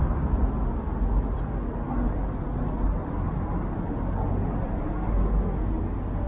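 Street ambience beside a busy road: a steady rumble of road traffic with people passing by.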